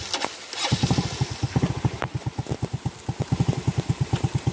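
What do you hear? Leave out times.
Motorcycle engine being started.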